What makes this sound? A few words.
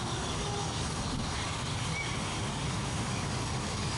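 songbird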